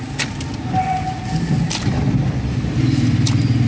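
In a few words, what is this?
kitchen utensils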